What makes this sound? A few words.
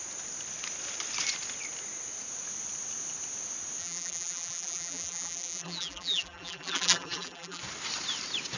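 chicken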